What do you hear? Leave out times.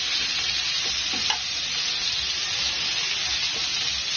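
Frying pan sizzling steadily as garlic, beef-steak marinade and freshly added water cook in it, with a few light clicks along the way.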